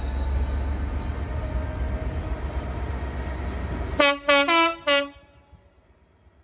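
Train rumble, then about four seconds in a train horn sounds four short blasts, alternating between two notes, over about a second.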